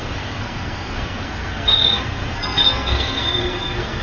Ext Mumbai City Traffic Ambience
Recording of afternoon traffic in Mumbai city. Recorded from a building balcony 20 storeys high.